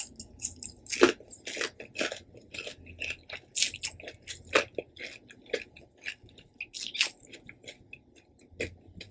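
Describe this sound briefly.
Close-miked chewing of crispy breaded fried shrimp: irregular sharp crunches and crackles as the batter breaks between the teeth, with louder bursts of crunching coming in clusters a few times through.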